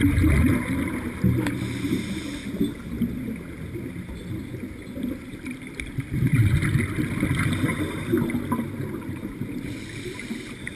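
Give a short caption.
Scuba diver's regulator exhaling underwater.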